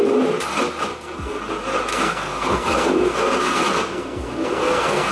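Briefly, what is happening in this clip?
Ninja Chef high-speed blender running, churning a thick load of frozen banana and pineapple with little liquid while a tamper is pushed down through the jar. The motor note wavers as the load shifts, with occasional sharp knocks.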